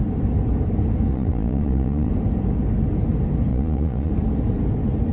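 Airbus A320 cabin noise on final approach: a steady low rumble of the engines and rushing air, heard from inside the cabin beside the wing.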